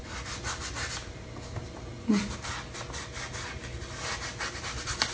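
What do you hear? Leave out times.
Soft, scratchy rubbing and rustling of an ink sponge being dabbed and wiped along the torn edges of magazine paper, with the paper handled between strokes.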